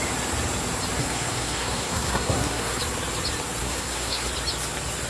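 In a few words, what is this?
quail chick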